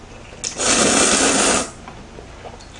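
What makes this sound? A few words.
noodle slurping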